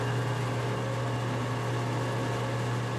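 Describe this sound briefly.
Alternator, starter and generator test stand running, its drive spinning an alternator under load: a steady machine hum with a strong low drone.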